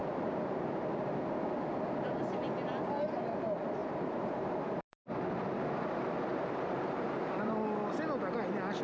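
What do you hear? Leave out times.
Steady cabin noise of a Boeing 777-300ER airliner in cruise.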